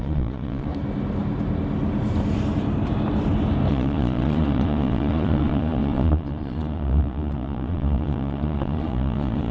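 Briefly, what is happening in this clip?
Steady road and engine noise inside a moving car's cabin, its tyres running on a snow-covered highway.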